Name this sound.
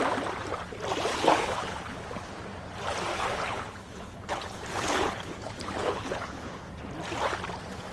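waves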